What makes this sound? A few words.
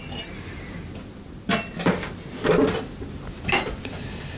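engine parts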